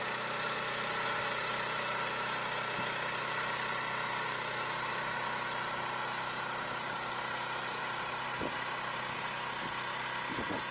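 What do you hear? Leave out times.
Engine of a self-propelled crop sprayer running steadily as it drives off and away, its sound slowly getting quieter.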